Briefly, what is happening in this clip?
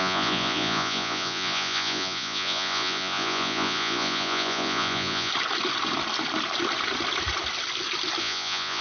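Spring water trickling and splashing as it runs out of a pipe onto stones and a shallow pool.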